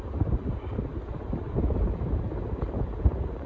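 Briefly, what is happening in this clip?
Casablanca Spirit of Saturn ceiling fan with five blades running, its air wash buffeting the microphone as a low, wavering rush of air.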